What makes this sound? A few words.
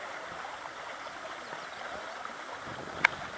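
ambience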